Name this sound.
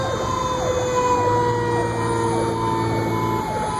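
fire truck siren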